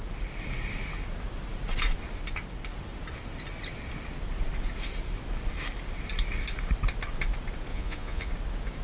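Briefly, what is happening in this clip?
Light clicks and taps of small wooden automaton parts (plywood pieces and dowels) knocking together as they are handled and fitted, scattered irregularly.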